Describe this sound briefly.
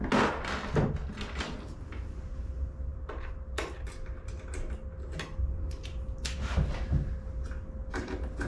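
Ratcheting hand driver clicking as a fitting is turned on the diesel heater's metal base plate.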